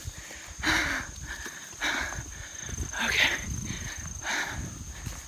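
Running footsteps and rough panting breaths about once a second, with rumble from the handheld microphone jostling. Under it, from about half a second in, a steady high insect drone.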